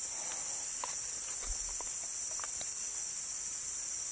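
Steady high-pitched insect chorus, typical of crickets, with a few faint scattered ticks.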